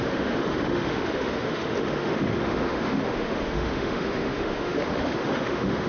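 Steady wash of sea water, even and unbroken, with a few faint light ticks.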